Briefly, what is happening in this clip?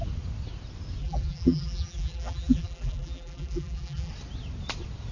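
Outdoor rural ambience: a low wind rumble with scattered short bird calls, and a few sharp clicks of a knife striking the stone slab while a tomato is sliced on it.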